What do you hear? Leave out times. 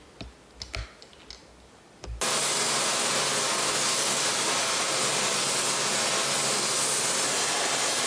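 Oxy-fuel gas torch flame hissing steadily.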